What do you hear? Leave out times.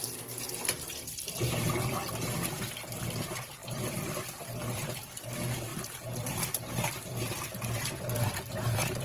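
Brastemp Total 9 kg top-loading washing machine filling with water during its rinse.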